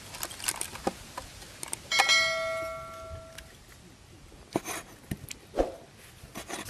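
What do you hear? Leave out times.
Knife cutting pig stomach on a wooden slab.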